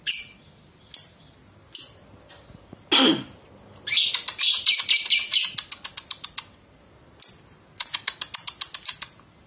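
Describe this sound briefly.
Lovebirds calling.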